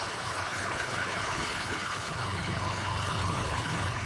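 Motorbike engine running as the bike is ridden along a dirt lane. Its low drone grows louder about halfway through.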